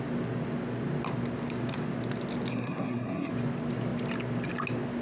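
Water poured from a plastic bottle into a clear plastic container: a quiet, steady trickling pour, with a few light clicks from the bottle and container.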